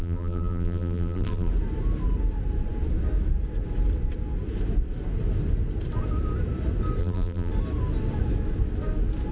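Steady low rumble of an airliner's jet engines and rolling wheels heard from inside the cabin as it moves along the runway. Over it, a faint tune of a few falling notes plays twice.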